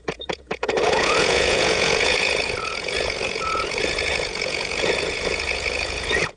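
Computerised embroidery machine stitching out a design, played back sped up. Rapid needle clicks run for about a second, then give way to a louder continuous whirring, and the rapid clicking returns near the end.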